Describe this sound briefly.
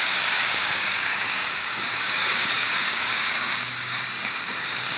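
New York strip steak sizzling on a hot flat-top griddle, held on its edge with tongs to sear it.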